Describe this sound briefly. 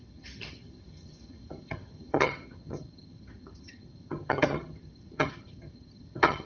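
Eating without hands: mouth biting and chewing banana straight off a plate, with irregular clicks and knocks as the plate shifts under the face. Faint steady hum behind.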